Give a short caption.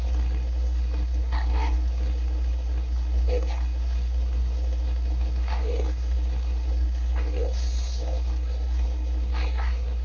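Loud, steady electrical mains hum on the recording. Faint children's voices come through now and then underneath it.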